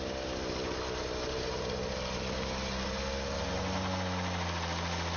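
Tomos moped's small two-stroke engine running under way, over steady road and wind rush. A deeper engine hum grows stronger from about one and a half seconds in.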